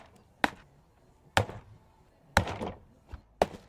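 Rubber mallet knocking five times, about once a second, driving small metal bolt-hole rings into a plastic-and-metal engine rocker (valve) cover from its underside.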